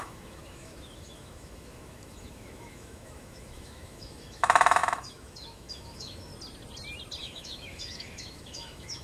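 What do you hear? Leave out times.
Great spotted woodpecker drumming on oak timber.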